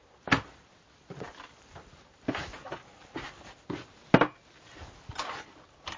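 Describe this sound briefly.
Footsteps and an irregular series of sharp knocks and clinks, a dozen or so, as a mug and other objects are handled and set down on a wooden worktop.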